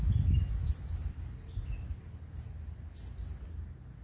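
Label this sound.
bird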